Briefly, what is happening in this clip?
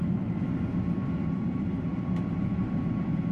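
Steady cabin roar inside a Boeing 747-400 descending toward landing: engine and airflow noise, strongest in the low range, with a faint thin whine above it.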